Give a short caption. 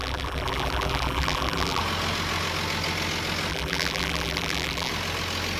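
Big Ford tractor's diesel engine idling steadily with a deep, even hum, freshly started from cold after a temperamental start without easy-start.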